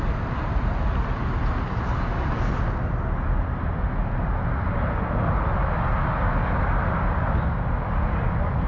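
Steady vehicle noise with no single stand-out event.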